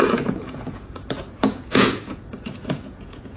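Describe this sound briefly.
Screwdrivers being pulled from and pushed back into the clip slots of a moulded plastic tool case: irregular hard clicks and knocks of plastic handles and steel shafts, a few of them much louder.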